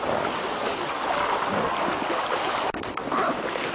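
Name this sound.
rustling grass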